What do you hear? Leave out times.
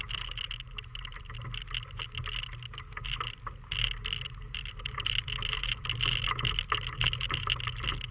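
Fiat Panda 4x4 driving slowly over a rough gravel forest track: a low engine drone under dense rattling and crunching of stones under the tyres.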